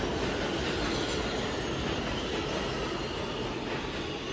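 A New York City subway G train running through an underground station at speed: a steady rumble and rattle of wheels on rail that slowly fades toward the end as the last cars pass.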